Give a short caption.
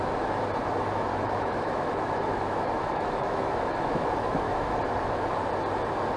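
Steady cockpit noise of a business jet in flight: a constant rush of air with a low hum underneath.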